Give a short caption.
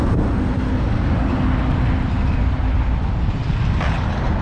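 Wind buffeting the microphone outdoors: a loud, uneven low rumble.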